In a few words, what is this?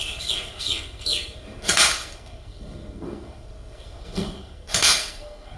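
airsoft gun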